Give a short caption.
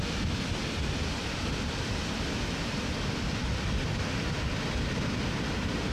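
Ocean surf washing onto a sandy beach: a steady hiss of small breaking waves, swelling a little now and then, over an irregular low rumble of wind on the microphone.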